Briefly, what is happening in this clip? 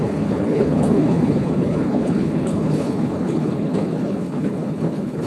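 Steady rushing rumble of wheels rolling through shallow floodwater running across a paved path, swelling and easing, with a few sharp knocks or splashes along the way.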